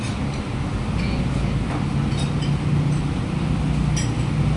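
A vehicle engine running steadily with a low hum that grows louder from about a second in. Occasional light clinks of spoons and forks on plates sound over it.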